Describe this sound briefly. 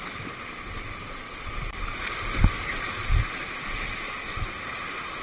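Whitewater rapids rushing around a kayak.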